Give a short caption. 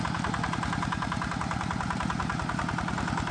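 Single-cylinder diesel engine of a Quick G1000 two-wheel hand tractor running steadily under load as it drags its plough and cage wheels through flooded paddy mud.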